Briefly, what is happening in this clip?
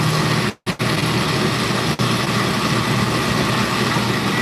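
Countertop blender with a glass jar running steadily, its motor blending a thick liquid mixture.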